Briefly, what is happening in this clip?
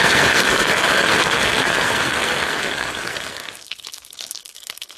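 Food sizzling in a hot pot, with scattered clicks from stirring.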